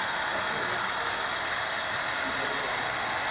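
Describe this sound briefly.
Steady, even hiss with no rhythm or distinct events.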